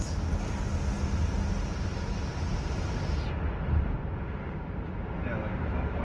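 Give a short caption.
Steady road and engine rumble inside a moving Dodge minivan's cabin.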